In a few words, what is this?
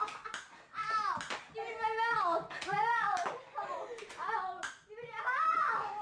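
airsoft gun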